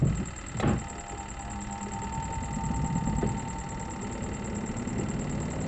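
Sharp twin-tub washing machine's spin-dryer motor running steadily, with a short click just under a second in. The spinner turns again now that its brake lining has been readjusted.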